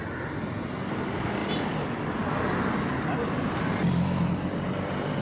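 Road traffic noise: a steady rush of passing cars and buses, with a low engine drone growing stronger about three and a half seconds in.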